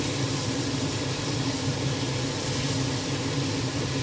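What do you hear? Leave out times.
Coated chicken pieces sizzling steadily as they fry in oil in a wok, with a steady low mechanical hum underneath.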